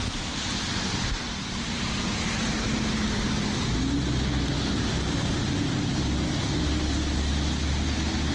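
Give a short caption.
Wind buffeting the microphone over traffic on a wet road: tyre hiss and the engines of passing cars.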